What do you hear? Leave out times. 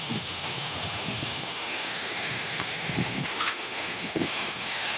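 Gas torch flame hissing steadily as it heats a joint in steel tricycle-frame tubing.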